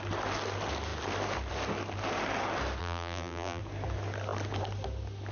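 Clear plastic packaging wrap crinkling and rustling as the spin-mop unit inside it is handled, with irregular crackles throughout, loudest a little before halfway.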